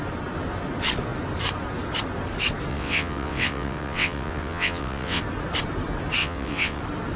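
A hand striking a watermelon's rind in quick sharp taps, about a dozen of them at roughly two a second, stopping about a second before the end.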